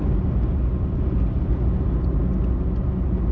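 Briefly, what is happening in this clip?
Steady low rumble of road and wind noise from a car in motion, heard from inside the car.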